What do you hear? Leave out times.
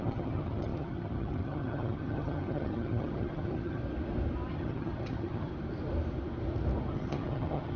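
London Underground District line train running at speed, heard from inside the carriage.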